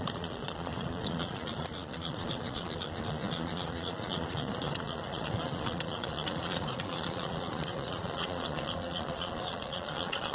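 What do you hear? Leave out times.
A small dog's claws tapping quickly and irregularly on brick paving as a Yorkshire terrier trots along, over steady background noise.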